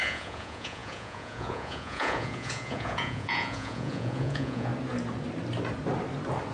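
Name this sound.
dishes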